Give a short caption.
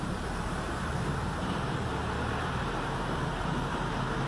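Wide belt sanding machine line for solid surface sheets running: a steady mechanical drone, a low hum over an even rushing noise that holds level throughout.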